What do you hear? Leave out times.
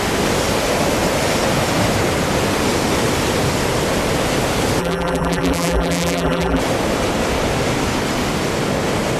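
Storm at sea.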